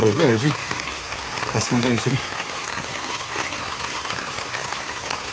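Steady rushing water noise with brief human voices calling near the start and again about one and a half seconds in.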